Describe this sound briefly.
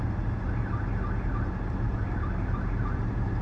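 DR1A diesel multiple unit idling with a steady low hum while a level-crossing warning bell rings in rapid repeated strokes.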